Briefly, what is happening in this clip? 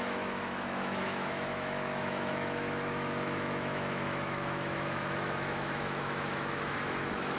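Plastic film washing line running: electric motors and the inclined belt conveyor feeding waste PE and PP film bags make a steady mechanical drone with several held tones.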